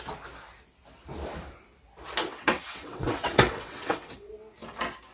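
Cardboard shipping box being opened by hand: the flaps pulled back and the packing inside rustled and shifted, with several sharp clicks and taps about two and a half to four seconds in.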